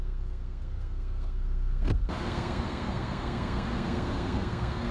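Low rumble inside a car for about two seconds, ending in a short knock, then a sudden change to steady outdoor background noise, an even hiss-like hum.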